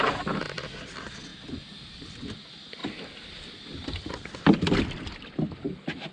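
Scattered knocks and clunks of gear being handled in a small boat, the loudest about four and a half seconds in.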